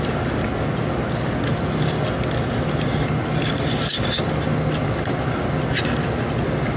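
Hands working the plastic casing of a BrightSign HD224 media player, giving light clicks and scrapes, with a cluster of sharper clicks a little past halfway and a couple of single clicks after it, as a flat piece is pushed through to free the circuit board.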